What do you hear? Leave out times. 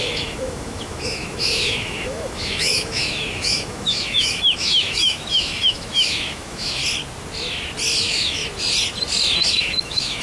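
Small songbirds singing and chirping in an evening chorus.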